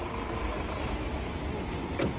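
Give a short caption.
Mercedes Sprinter van's engine running steadily at idle close by.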